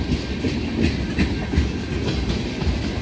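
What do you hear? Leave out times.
Freight cars of a slow-moving train rolling past: a steady rumble and rattle of the cars, with the clickety-clack of steel wheels over rail joints.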